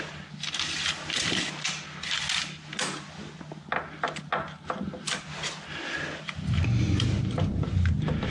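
Light metallic clicks and clinks as a camshaft sprocket is handled and fitted onto the exhaust camshaft of a BMW N62 V8. A low steady rumble comes in about two-thirds of the way through.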